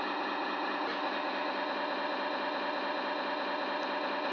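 Tamiya Scania T wrecker model's sound unit playing a steady, even truck-engine idle, with a faint click about a second in.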